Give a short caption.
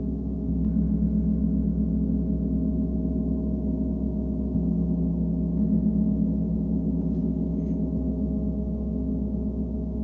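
Large hammered gongs played with felt-headed mallets, soft repeated strokes building a continuous low, shimmering drone.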